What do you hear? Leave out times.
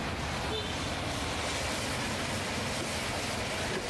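Gas wok burner running with a steady, deep rumble while food sizzles in the wok.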